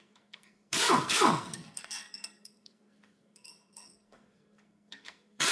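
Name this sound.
impact wrench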